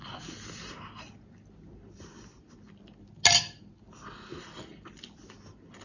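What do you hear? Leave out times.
A person chewing rice and milkfish.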